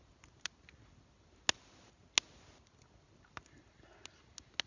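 Campfire crackling: scattered sharp pops at irregular intervals, the two loudest close together about two seconds in.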